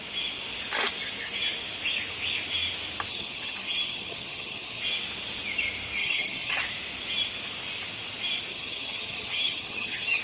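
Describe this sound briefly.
Woodland ambience: a steady high-pitched insect buzz with many short, faint bird chirps throughout, and about six sharp clicks scattered across it.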